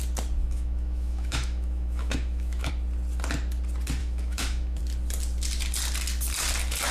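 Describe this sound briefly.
Foil trading card packs from a 2014 Contenders football box being torn open by hand, in crinkling rips with sharp clicks as the wrapping and packs are handled.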